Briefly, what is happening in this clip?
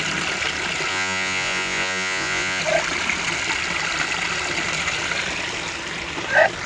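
A small spring-fed stream trickling steadily.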